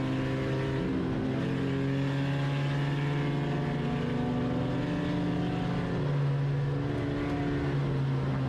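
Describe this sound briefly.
Several race car engines running hard together in a heat race. Their pitches rise and fall as they accelerate and lift, in a loud, continuous drone.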